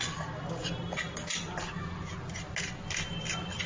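Stainless steel spoon scraping and clinking against a stainless steel bowl as dry spice powders are stirred together, in a series of separate scrapes and ticks, the sharpest about one and a half seconds in.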